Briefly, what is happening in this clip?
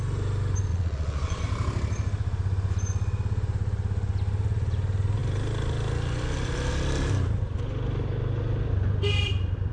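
Yamaha motorcycle engine running steadily at low riding speed, its exhaust a continuous low, rapid pulsing.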